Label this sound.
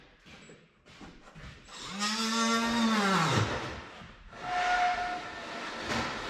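power tool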